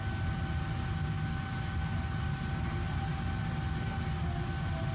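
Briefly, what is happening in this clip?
Steady low rumble of commercial kitchen equipment running, with a thin constant whine above it.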